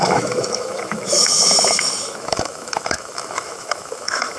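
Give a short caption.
Scuba diver breathing through a regulator underwater.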